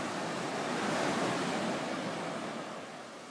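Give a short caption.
Small waves washing up on a sandy beach.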